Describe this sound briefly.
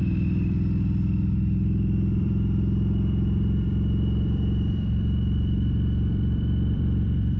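Harley-Davidson V-Rod's liquid-cooled V-twin running steadily.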